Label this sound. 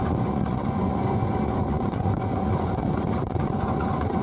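off-road vehicle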